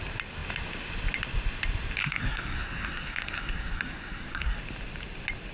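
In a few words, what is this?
rain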